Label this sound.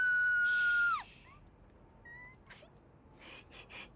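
woman squealing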